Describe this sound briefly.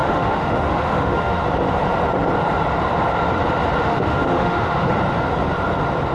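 Tokyo Metro 16000 series electric train running along the track: a steady rumble of wheels on rails.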